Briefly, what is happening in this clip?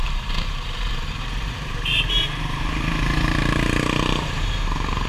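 Motorcycle engine running under way in town traffic, heard from the rider's own bike.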